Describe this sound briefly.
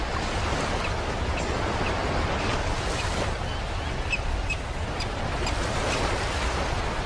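Ocean surf washing onto a beach: a steady, continuous rush that swells and eases gently.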